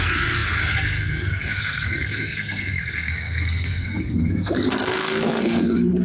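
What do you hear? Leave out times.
Steady hiss of tyres on a wet road from a moving vehicle.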